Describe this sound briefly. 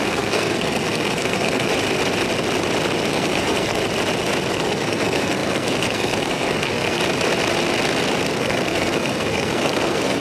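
Steady engine, wind and road noise of a vehicle cruising at an even speed, without gear changes or revving.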